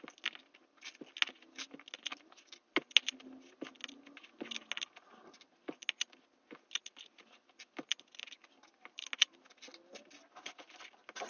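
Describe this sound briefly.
Small plastic Lego pieces clicking and rattling as they are handled and set down, a sparse, irregular run of light clicks.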